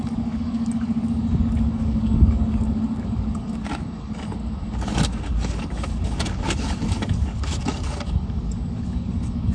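Low motor-vehicle rumble with a steady hum for the first few seconds, and a run of sharp crackling clicks about halfway through.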